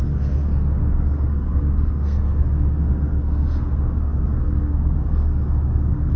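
A steady low rumble with a few faint light ticks over it.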